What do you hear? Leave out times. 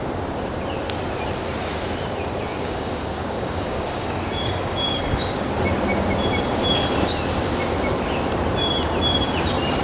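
Small birds chirping and singing over a steady background of outdoor noise.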